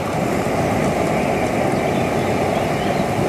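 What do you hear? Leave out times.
Optimus Polaris multi-fuel camping stove burning steadily under a pot, a steady rushing roar.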